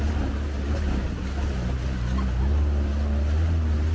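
Off-road jeep engine running with a steady low drone as the jeep drives slowly along a shallow riverbed.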